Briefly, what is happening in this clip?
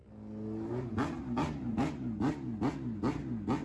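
A motorcycle engine on a drag strip revving hard.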